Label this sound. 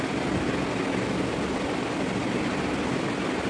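cat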